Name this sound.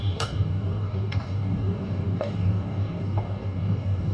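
sizzling water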